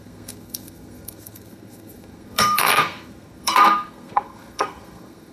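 Tin can knocking against the rim of a ceramic bowl, about five ringing clinks about two and a half to four and a half seconds in, the first pair loudest. The upturned can is being knocked to shake out beans packed inside.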